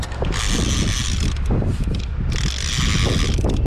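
Conventional fishing reel under the load of a hooked kingfish, giving two ratcheting buzzes of just over a second each with a short gap between them, over a low wind rumble.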